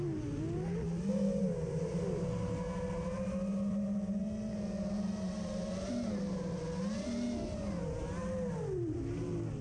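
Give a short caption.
Electric motors and propellers of an FPV racing quadcopter whining, their pitch rising and falling constantly as the throttle is worked through turns and dives.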